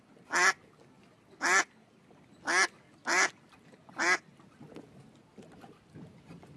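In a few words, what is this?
swan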